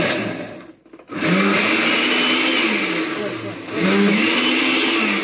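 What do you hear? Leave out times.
Oster countertop blender grinding bread cubes into crumbs.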